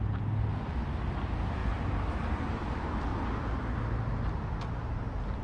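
A car passing on the street, its tyre and road noise swelling to a peak about two and a half seconds in and then fading, over a steady low traffic rumble.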